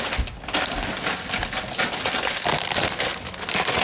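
A foil-lined plastic snack bag crinkling as it is handled, with popcorn being chewed.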